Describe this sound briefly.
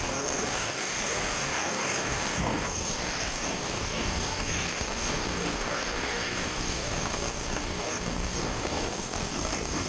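Steady, loud machinery din of a steel fabrication shop.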